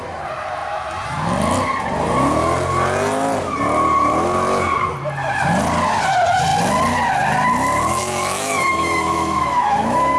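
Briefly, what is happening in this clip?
LS2 V8 engine of a BMW E46 M3 drift car revving hard, its pitch rising and falling over and over as the car drifts, with a steady tyre squeal from the sliding rear tyres.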